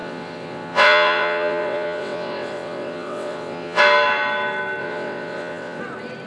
At the Parroquia De San Andrés in the evening. The sound of the hour bells.
international city sounds - topographic field recordings and social ambiences